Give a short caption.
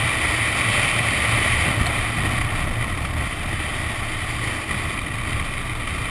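Nissan 370Z driven sideways through standing water: wind buffeting the outside-mounted camera mixes with the hiss of tyre spray and the car's engine running underneath.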